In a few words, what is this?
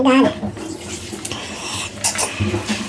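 man moaning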